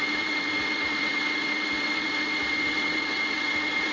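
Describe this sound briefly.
Zigmund & Shtain ZMG-010 electric meat grinder running steadily under load, forcing minced meat through its sausage-stuffing nozzle. A very loud, even motor whine with a high steady tone.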